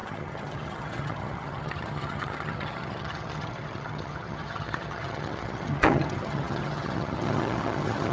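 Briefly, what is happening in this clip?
Heavy rainstorm with gusting wind: a steady rush of rain and wind.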